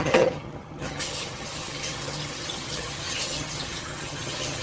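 Kitchen faucet turned on about a second in and running steadily into the sink as hands are washed, after a short clatter and knock.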